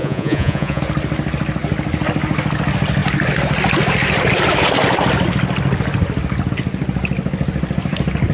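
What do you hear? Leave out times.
Seawater lapping and trickling among shoreline rocks.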